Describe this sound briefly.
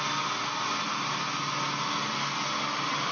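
Subaru Impreza WRX's turbocharged flat-four running at a steady speed on a chassis dynamometer, its wheels turning the rollers. The result is a loud, even whirring and rushing noise that holds without revving up or down.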